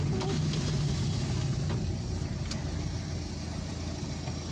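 Car engine and road noise heard from inside the cabin while driving slowly: a steady low rumble with a few faint clicks, easing a little after about two seconds.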